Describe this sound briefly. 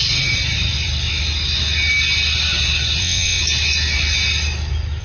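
Dense, high-pitched insect chorus buzzing steadily.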